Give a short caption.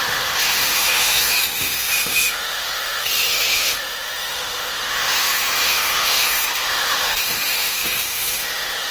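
Electric angle grinder grinding steel with a harsh abrasive rasp, smoothing and deburring the cut metal.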